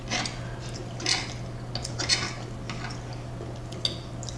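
Eating at close range: soft, irregular clicks and smacks of chewing and of a knife and fork cutting food on a plate, over a steady low hum.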